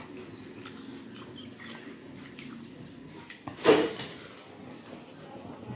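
Fingers squishing and kneading rice with curry on a plate, with chewing sounds. About two-thirds of the way in comes one brief, loud mouth sound as a handful of rice goes into the mouth.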